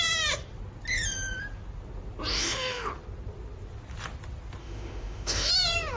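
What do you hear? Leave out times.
Young kittens mewing: about six high-pitched mews, each falling in pitch.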